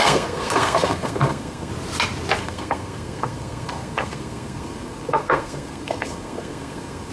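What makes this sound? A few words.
plastic bag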